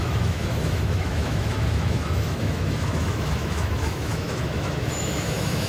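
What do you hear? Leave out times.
Double-stack intermodal train's well cars rolling past: a steady, loud rumble and clatter of steel wheels on rail.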